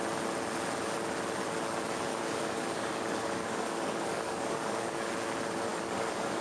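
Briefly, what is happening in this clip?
Helicopter noise, heard from on board: a steady engine and rotor drone carrying several constant hum tones.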